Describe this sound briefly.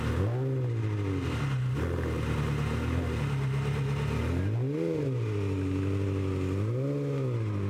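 Ferrari 360's V8 starting.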